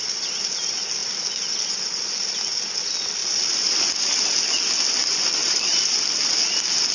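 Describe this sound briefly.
Corned beef, onions, mushrooms and tomatoes sizzling and crackling in a frying pan over a hissing gas camp stove.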